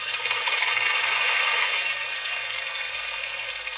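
Recorded diesel shunter engine sound played through the small speaker of a DigiSound sound card in a Gauge 1 model Class 03 locomotive, part of its engine-start sequence. The sound is thin, with little bass. It runs up to its loudest about one and a half seconds in, then eases back towards idle.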